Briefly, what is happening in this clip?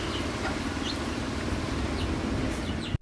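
Birds chirping: short, high notes that fall in pitch, a few at a time.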